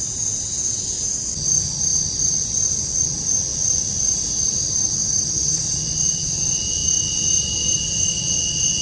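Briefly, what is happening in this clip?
Steady high-pitched chorus of crickets and other insects.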